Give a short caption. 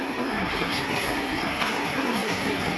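Hyundai 140LC-9 crawler excavator running, a steady diesel engine and hydraulic noise with a low hum under it and some metallic rattle and squeal.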